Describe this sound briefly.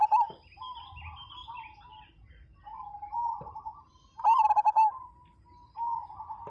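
Zebra dove (perkutut) cooing in repeated rolling phrases.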